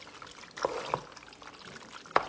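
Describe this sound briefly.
A spoon stirring sauce-coated rigatoni in a pot: wet squelching and slopping, with irregular sharp knocks as the spoon strikes the pot.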